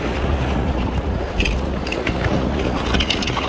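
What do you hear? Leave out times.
Wind buffeting the microphone by the sea.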